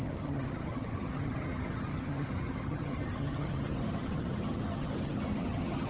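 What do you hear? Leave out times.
City road traffic: cars passing with a steady low engine hum and tyre noise.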